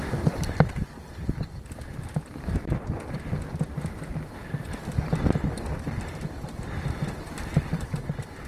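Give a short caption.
A road bicycle ride heard from the bike: dense, irregular knocking and rattling from road vibration over a steady low rumble of tyres and wind.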